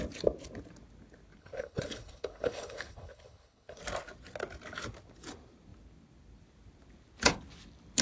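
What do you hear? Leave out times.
Hands kneading, folding and pulling a large batch of glossy slime mixed with foam beads, giving sticky pops, clicks and squishes at irregular intervals.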